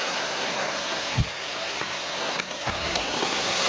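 Model train running along the track close by: a steady hiss-like running noise of motor and wheels. A low bump comes about one and a half seconds in, and a short low rumble about three seconds in.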